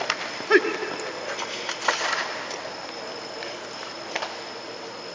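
Indoor arena ambience during a cutting-horse run: scattered knocks and clatters, with a brief louder sound about half a second in, over a faint steady high-pitched whine.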